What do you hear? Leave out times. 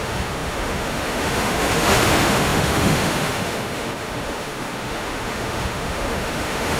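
Waves washing in.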